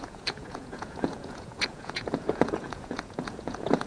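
A Shetland pony being driven in harness: irregular knocks and clicks a few times a second from its hooves on the arena surface and from the rattling harness and carriage.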